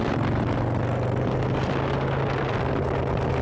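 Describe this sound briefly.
Motorcycle engine running steadily while riding at road speed, with wind rushing over the microphone.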